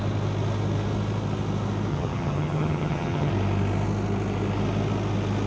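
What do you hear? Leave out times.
Swaraj tractor's diesel engine running steadily as it pulls cage wheels through a flooded paddy field, its note shifting briefly now and then.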